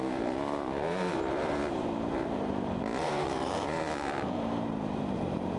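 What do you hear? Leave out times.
2017 Yamaha YZ250F's four-stroke single-cylinder engine heard from on board while it is ridden hard, its pitch rising and falling over and over as the throttle is opened and closed through the gears.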